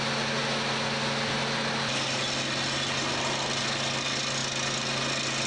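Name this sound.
crane engine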